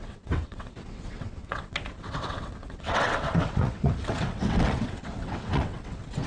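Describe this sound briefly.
Firework stars rattling and scraping as they are scooped by hand from a basin and packed into a paper shell hemisphere, with paper rustling. The handling is uneven.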